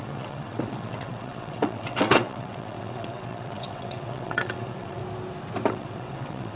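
Small fire burning in a box-shaped fire pit with a steady low rumble, and a few sharp knocks and clicks as it is tended with tongs, the loudest cluster about two seconds in.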